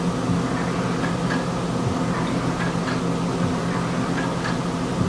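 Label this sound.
hum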